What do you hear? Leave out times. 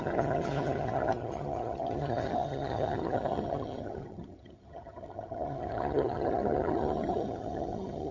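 Scuba diver's exhaled bubbles gurgling out of the regulator underwater, heard through an underwater camera.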